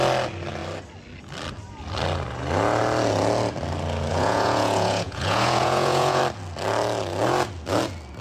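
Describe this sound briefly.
Monster truck engine revving hard in repeated bursts, its pitch climbing and falling as the throttle is worked on and off, with short drops between.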